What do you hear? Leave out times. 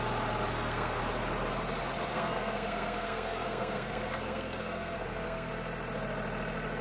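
John Deere tractor's diesel engine running steadily as the tractor drives and turns with a rotavator hitched behind, a faint wavering whine above the engine note.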